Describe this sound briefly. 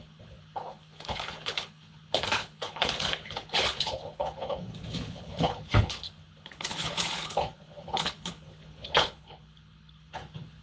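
Kitchen utensils and dishware clattering and knocking irregularly as they are handled, over a steady low hum.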